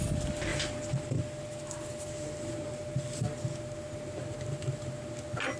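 Handling noise from a smartphone being turned over in the hands and set down on a rubber work mat: rubbing and a few light knocks, the loudest about a second in. A faint steady hum runs underneath.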